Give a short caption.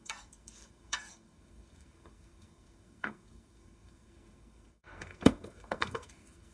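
Kitchen utensil noise: a wooden spatula scrapes and taps as stir-fried dried anchovies are pushed from a frying pan into a glass container. A few light knocks follow.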